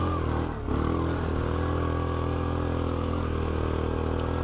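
ATV engine running at steady revs, dipping briefly just under a second in and then picking up again.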